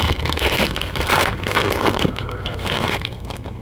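Foil wrapper of a trading-card pack crinkling and tearing as it is pulled open by hand, in dense crackles that die down near the end.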